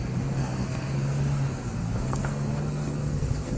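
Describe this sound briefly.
Cars passing on a snowy street, their tyres hissing as they come and go.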